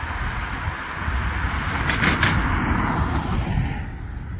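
Jet airliner engines heard passing, swelling to their loudest about two seconds in, with two short clicks at the peak, then fading. Wind rumbles on the microphone underneath.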